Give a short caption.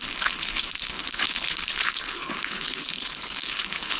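Water poured from a plastic jug onto dry soil at the foot of a wooden fence post: a faint, dense, irregular crackle of splashes and trickling.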